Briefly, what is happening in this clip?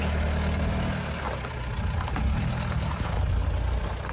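Mahindra Scorpio's 2.6-litre diesel engine running at low revs as the SUV crawls over rough ground.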